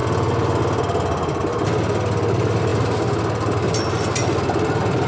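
Kawasaki utility vehicle's engine running with a steady, low, pulsing drone as it drives off down a dirt trail. Two brief high squeaks sound about three and a half seconds in.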